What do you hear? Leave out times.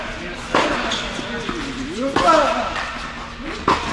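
Tennis ball struck by racquets during a rally, starting with a serve.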